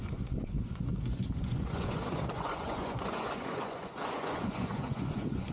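Wind buffeting the microphone of a skier's pole-held camera during a fast descent, with the hiss and scrape of skis running over packed snow. From about two seconds in to about five the low wind rumble eases and the scraping hiss of the skis comes forward as the skier carves a turn.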